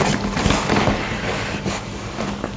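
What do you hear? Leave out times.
Close-up eating sounds: biting and chewing raw greens.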